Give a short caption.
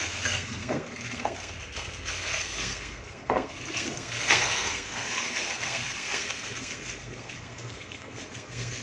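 Plastic piping bag crinkling and a silicone spatula scraping and tapping a glass bowl as whipped cream is filled into the bag, with scattered short clicks and scrapes.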